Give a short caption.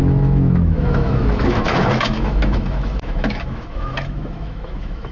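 Daihatsu Hijet Climber mini truck's 660cc engine pulling through sand, heard from inside the cab.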